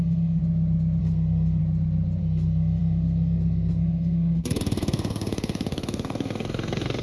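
Mazda Miata's four-cylinder engine idling steadily through its exhaust with a freshly installed high-flow catalytic converter, a smooth even hum. About four and a half seconds in, it cuts abruptly to a louder, raspier go-kart engine running with rapid firing.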